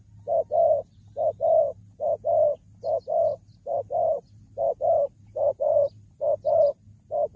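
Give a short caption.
Spotted dove bow-cooing, the courtship and challenge call of a decoy dove.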